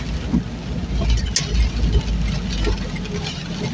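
Rain pattering on the roof and windscreen, heard from inside the car's cabin, over the low rumble of the car rolling slowly. The rumble fades about two and a half seconds in, and there is one sharp tick about one and a half seconds in.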